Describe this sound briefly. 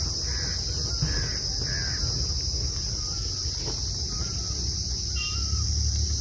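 Outdoor hillside ambience: a steady high drone of insects.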